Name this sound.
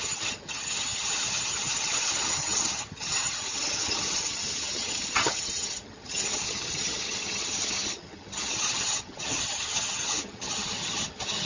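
wood lathe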